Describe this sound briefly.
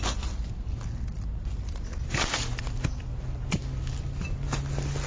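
Dry bamboo leaf litter rustling and crunching underfoot and under a digging spade.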